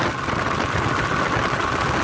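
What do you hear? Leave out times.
Motorcycle on the move: a steady rush of wind and road noise with the engine faint beneath it, the hiss swelling and easing now and then.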